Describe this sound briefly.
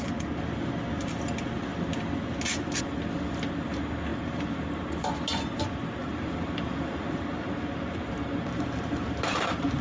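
Cooking at a kitchen counter with a steady low hum underneath.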